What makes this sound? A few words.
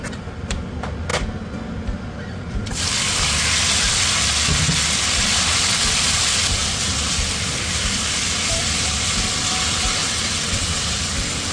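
frying pan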